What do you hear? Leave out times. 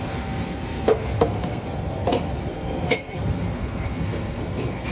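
Sharp metallic knocks and clinks of stainless steel hotel pans bumped as gloved hands work in them.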